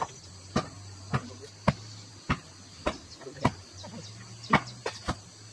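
Steady, regular strikes of a hand tool, a sharp blow about every half second, as in chopping. A steady high insect drone sounds behind them.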